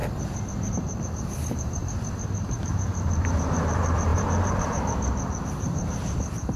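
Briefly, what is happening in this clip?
Crickets chirping in a steady, rapid high-pitched trill.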